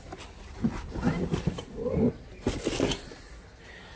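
Cardboard box and foam packaging being handled and shifted on the floor: irregular rustling and scraping, then a few sharp knocks about three seconds in.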